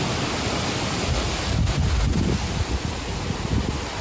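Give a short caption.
Strong gusting wind through leafy trees.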